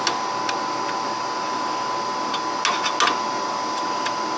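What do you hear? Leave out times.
Sparse metal clicks and clinks from a wrench and feeler gauge working on the Scag Tiger Cat mower's PTO clutch as its air gap is backed off and rechecked.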